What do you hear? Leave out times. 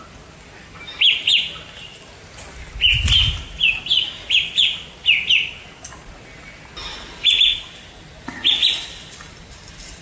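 Domestic ducklings peeping.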